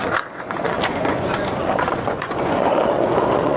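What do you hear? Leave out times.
Skateboard wheels rolling steadily over asphalt, with occasional sharp clicks.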